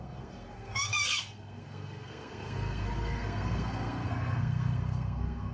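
A pet parakeet gives one short, harsh squawk about a second in. From about three seconds a low, steady rumble comes up underneath and keeps going.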